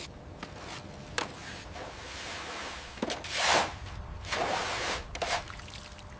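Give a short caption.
Liquid poured from buckets and splashing across a wet floor, with brooms scraping through it and scattered small knocks.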